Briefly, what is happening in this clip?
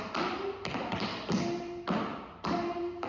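Tap shoes striking a wooden dance floor in a quick, rhythmic tap step of sharp metallic taps.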